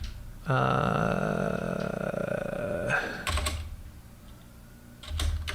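Keys tapped on a computer keyboard: a short run of keystrokes about three seconds in and a few more near the end, after a long drawn-out spoken 'uh'.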